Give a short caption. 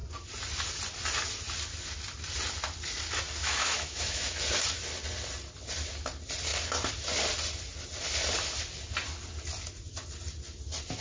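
Plastic bubble wrap crinkling and rustling in irregular crackles as hands pull a wrapped package out of a cardboard mailer and turn it over.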